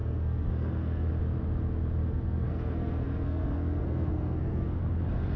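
Honda scooter engine running at a steady cruise, its low hum even throughout, with wind noise rushing over the microphone.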